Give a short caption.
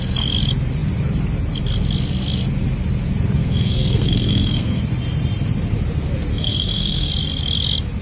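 Crickets chirping.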